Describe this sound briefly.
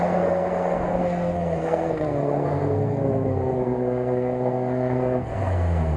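UAZ-469 off-roader's engine working hard in deep mud.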